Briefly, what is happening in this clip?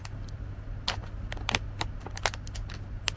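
Plastic film gummy pouch being handled and torn open by hand across its top, giving runs of sharp crinkling and crackling clicks in several clusters.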